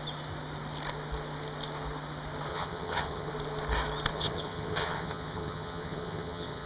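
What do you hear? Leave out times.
A small flying insect buzzing close by with a thin, wavering drone, over a steady low hum.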